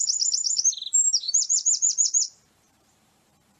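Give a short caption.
Songbirds singing.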